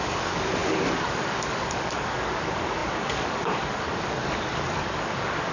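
Small ticks and clicks of a pick tool and metal terminal pins being worked out of a plastic wiring-harness connector: a soft rustle of wires, three light ticks about one and a half seconds in, and one sharper click a little past halfway, over a steady background hiss.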